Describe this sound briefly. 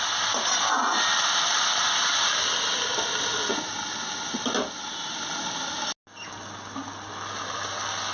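Pumpkin, potato and chickpeas sizzling in hot oil in a metal wok-style pan, stirred with a metal spatula that scrapes and clinks against the pan again and again.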